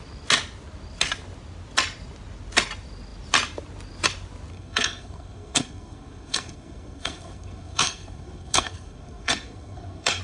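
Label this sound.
hoe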